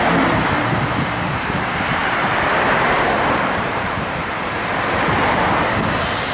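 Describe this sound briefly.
Airbus A380's four Engine Alliance GP7000-series turbofans running at low thrust as the airliner taxis.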